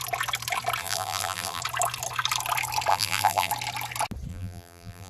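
Water trickling and splashing into a converted-refrigerator fish tank, as many small drips and splashes over a steady low hum. Both cut off suddenly near the end, leaving only a faint low rumble.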